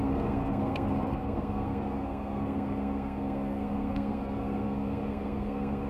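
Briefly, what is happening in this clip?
Car cruising at a steady speed, heard from inside the cabin: a steady engine hum over road and tyre rumble.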